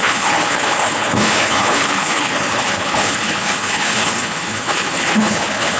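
Chicken pieces sizzling in oil in a nonstick frying pan, stirred with a silicone spatula that knocks against the pan a few times, most sharply about five and a half seconds in.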